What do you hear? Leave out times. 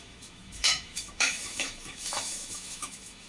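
A steel spoon stirring and scraping coarsely ground peanuts and sesame seeds in a stainless-steel mixer-grinder jar, with irregular sharp clinks of the spoon against the jar's side and bottom.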